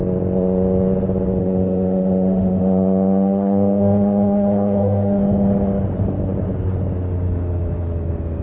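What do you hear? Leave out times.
Triumph Street Triple RS 765's three-cylinder engine through an SC Project S1 exhaust while riding. It pulls steadily, eases off.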